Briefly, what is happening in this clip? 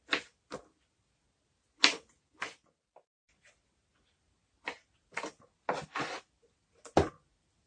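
Kitchen knife cutting through peeled kiwi and tapping on a wooden cutting board.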